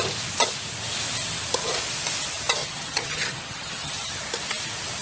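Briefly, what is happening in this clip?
Pork belly sizzling in a stainless steel wok while a metal spatula stirs it, scraping and clinking against the pan at irregular moments.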